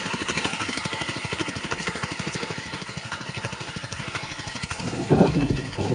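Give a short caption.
Walk-behind power tiller's engine running steadily at a working speed while it pulls a cultivator through soil between soybean rows.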